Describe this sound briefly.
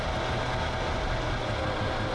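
A classic car's engine revving and pulling away, its pitch rising in steps as it accelerates through the gears.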